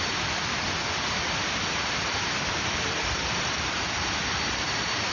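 Steady night-time tropical forest insect chorus: a few thin, unchanging high-pitched tones over an even hiss.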